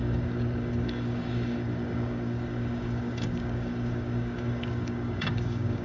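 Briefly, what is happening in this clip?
A cigar being cut and lit.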